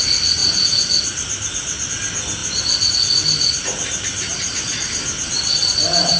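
Insects chirping: a steady high-pitched pulsing, with a slightly lower trill about a second long that comes four times.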